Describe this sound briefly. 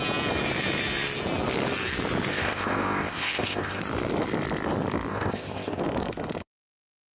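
Mini motocross bike engines revving on a dirt track.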